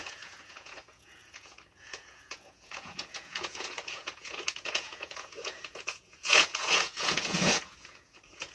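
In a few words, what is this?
packaging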